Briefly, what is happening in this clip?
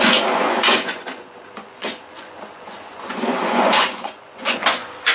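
Telescopic metal drawer slides of a homemade fridge slide being pulled out and pushed back in several times, each rolling run ending in sharp metallic clacks.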